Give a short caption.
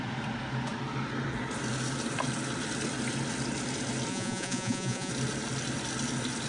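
A metal spoon clinks now and then against a ceramic bowl as batter is stirred and ladled over a steady low hum.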